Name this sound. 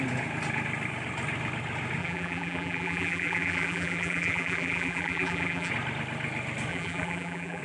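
tractor engine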